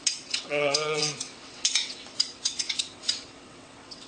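Chopsticks clicking and tapping against a ceramic rice bowl while eating: a quick run of sharp taps. Near the start there is a short hummed sound from the eater.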